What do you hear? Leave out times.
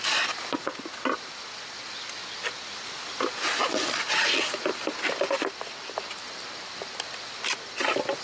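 Scattered short knocks and clicks of wooden boards and hand tools being picked up, set down and handled.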